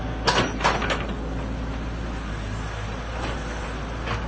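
Excavator's diesel engine running steadily, with a few sharp metallic knocks about half a second to a second in as the bucket and arm work the ground.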